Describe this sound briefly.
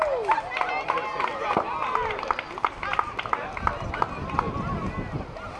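Indistinct chatter of several people talking and calling out at once, with a few sharp clicks.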